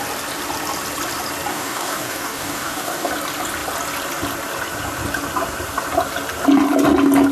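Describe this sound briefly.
1973 Gerber Mt. Vernon toilet flushing. After a few faint knocks.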